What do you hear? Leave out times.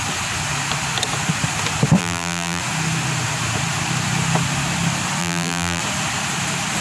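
Small scattered clicks of a screwdriver working the screws of an electric planer's cover, over steady background noise.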